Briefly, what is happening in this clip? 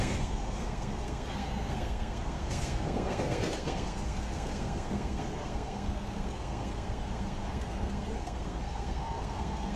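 An express train's passenger coach running at about 110 km/h, heard from inside: a steady heavy rumble of wheels on rail.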